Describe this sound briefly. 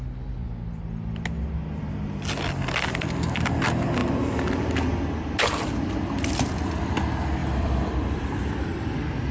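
Gray squirrel gnawing and crunching on pieces of ice.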